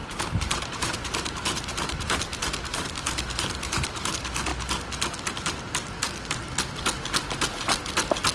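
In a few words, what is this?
robot dog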